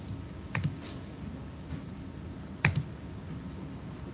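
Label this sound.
computer keyboard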